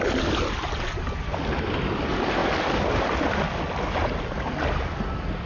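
Small waves washing up a sandy shore, with wind rumbling on the microphone; the wash swells louder near the end.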